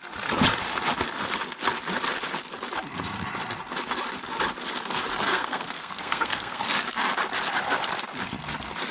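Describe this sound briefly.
Clear plastic wrap crinkling and a styrofoam packing tray rubbing and scraping as a wrapped die-cast model truck is worked back into its foam insert.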